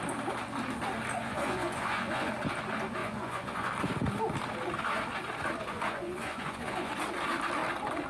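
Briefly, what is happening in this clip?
Siberian husky puppies and their mother making soft, low whimpering and cooing sounds while the puppies nurse, with small scuffs and clicks of movement in the bedding.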